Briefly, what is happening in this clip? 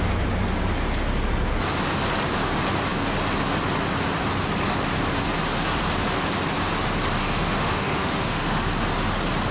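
Motor grader's diesel engine running steadily with a low, droning hum.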